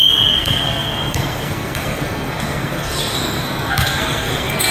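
Volleyballs being hit during warm-up in a gym: several sharp slaps of hand on ball and ball on floor, the loudest a spike about four seconds in, with short sneaker squeaks. A short whistle blast sounds at the very start.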